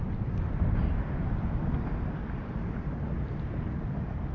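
Steady wind buffeting the camera microphone, a low rumble with a few faint ticks.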